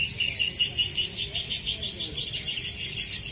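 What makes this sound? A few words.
chirping animals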